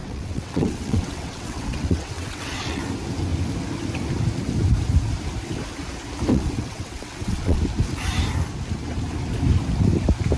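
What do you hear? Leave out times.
Steady low rumble of wind on the microphone, with irregular dull thumps of bare feet landing and stepping on an exercise mat over a wooden dock.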